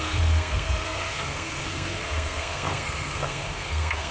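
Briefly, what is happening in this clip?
Steady hiss with scattered sharp clicks and creaks as a hydraulic jack is pumped to press a steamed teak chair back around a steel-strapped bending form. The clicks are irregular, about eight over the stretch.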